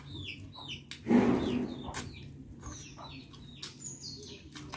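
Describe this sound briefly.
Eating chicken feet by hand: chewing, sucking and wet mouth sounds.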